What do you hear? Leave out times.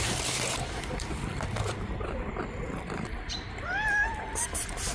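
A cat meowing.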